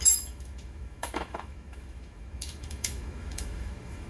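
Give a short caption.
Scattered light clicks and metallic clinks of tools and compressor parts being handled during reassembly, a handful in all.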